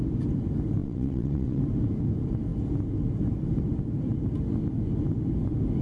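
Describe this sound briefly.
Steady cabin drone of a Boeing 777-200ER in its climb after takeoff, heard from a window seat beside the wing: the Rolls-Royce Trent 800 engines and rushing airflow, a deep, even rumble.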